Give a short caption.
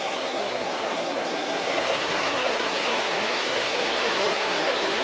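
Water pouring through a pond's overflow outlet and rushing down its channel.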